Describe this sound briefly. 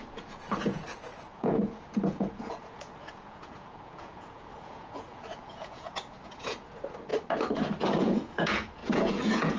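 Thin sycamore box panels being handled and dry-fitted together on a table top: irregular light wooden knocks and clacks as the pieces are set down and butted together, with some rubbing between them.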